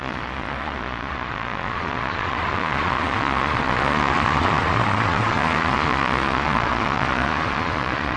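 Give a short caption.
Street traffic going by.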